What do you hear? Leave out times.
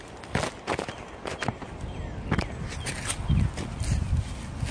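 Crunching footsteps on rail ballast and dry leaves, with knocks and scrapes from a phone being handled and set down on the ground.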